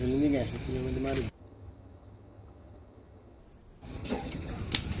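Crickets chirping in an even train of about four or five chirps a second, with a child's voice calling briefly at the start. A single sharp snap sounds near the end.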